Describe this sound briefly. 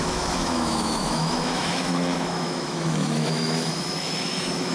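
Align T-Rex 450 electric RC helicopter in flight: a steady high whine from its motor and rotor head, its pitch sagging and rising a little as the load changes. Two brief louder swells of rushing noise come in.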